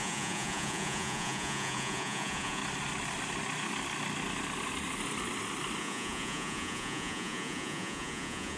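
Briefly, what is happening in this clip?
Lockwood Aircam's twin engines and propellers running steadily.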